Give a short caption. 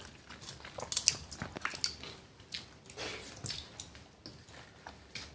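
A person eating pakhala (watered rice) with curry by hand.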